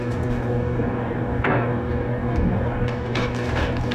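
A single sharp knock about one and a half seconds in, then, from about three seconds in, a run of short rasping, crunching strokes from a wooden pepper mill being twisted to grind pepper. A low steady hum sits under it throughout.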